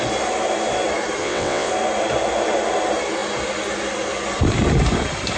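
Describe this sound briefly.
Conair Silver Bird hair dryer running on its low setting: a steady rush of air as its comb attachment is pulled through the hair.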